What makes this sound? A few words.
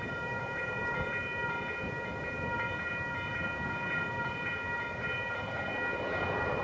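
diesel locomotive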